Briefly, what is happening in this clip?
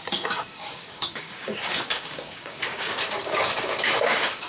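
Someone rummaging among small metal tools and parts: irregular clinks, clatters and rattles.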